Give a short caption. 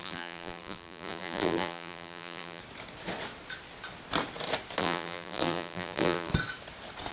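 Cardboard shipping box being opened.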